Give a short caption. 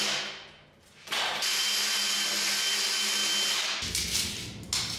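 Green reed canes being stripped and cut: rasping scrapes in short bursts.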